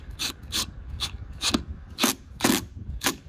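Cordless drill driving a screw through an RV's fibreglass front cap into the steel framing behind it, in a series of short, irregular bursts.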